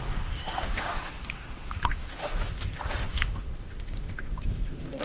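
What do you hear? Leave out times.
Fish thrashing and splashing in shallow muddy water, with irregular wet slaps and splashes over a steady low hum.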